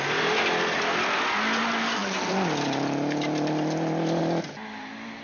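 Rally car engine running hard on a loose gravel stage, with gravel and tyres hissing. The engine note drops about halfway through and then holds steady, and the sound cuts off suddenly near the end, leaving a quieter engine.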